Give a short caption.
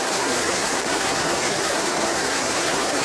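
Steady rushing of running water.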